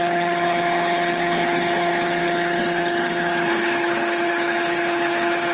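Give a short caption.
Palfinger crane's hydraulic drive running with a steady whining hum as the crane swings its loaded manure grab.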